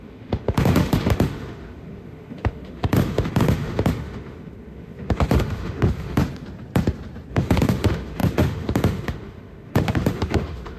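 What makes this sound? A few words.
fireworks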